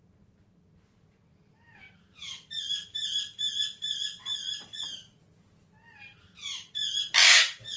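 Pet parrot vocalising: a run of quick repeated warbling notes, about three a second, then a second run broken near the end by one loud harsh squawk.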